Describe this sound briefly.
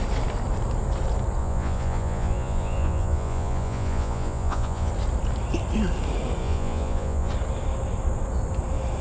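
Footsteps on a leaf-littered forest trail, with scattered light clicks of twigs and leaves underfoot, over a continuous high insect drone and a steady low rumble on the microphone.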